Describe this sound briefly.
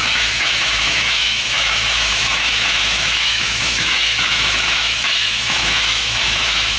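Torch cutting into the steel of a cracked dump truck body.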